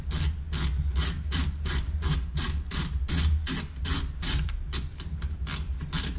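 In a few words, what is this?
ratchet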